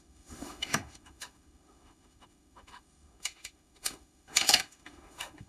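Scattered light metallic clicks and clinks from the camshaft sprocket and timing chain of a Yamaha 1.8L engine's cylinder head being handled and turned to line up the cam timing marks; the loudest click comes near the end.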